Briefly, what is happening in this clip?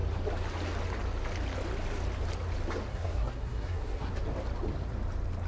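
Wind rumbling on the microphone over the steady wash of the sea.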